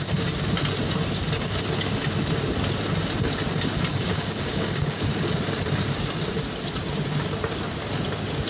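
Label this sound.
sizzling food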